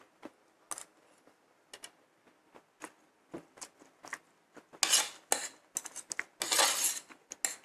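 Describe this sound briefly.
Spoon and fork clinking and scraping on a ceramic plate while eating, in irregular short strokes.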